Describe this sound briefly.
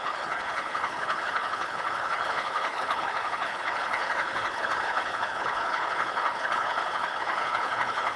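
Model railway locomotive running along the track: the small electric motor whirs and the wheels rattle over the rail joints, getting steadily louder as it approaches.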